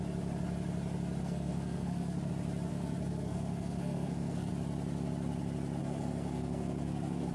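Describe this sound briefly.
Riverboat engine running at a steady drone while under way.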